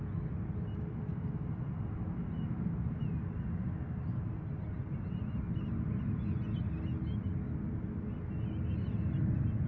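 Boeing 777 jet engines at takeoff power, a steady distant rumble growing a little louder near the end as the airliner rolls down the runway. Birds call faintly over it from about halfway through.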